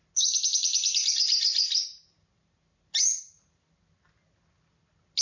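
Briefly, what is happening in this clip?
Lovebirds calling.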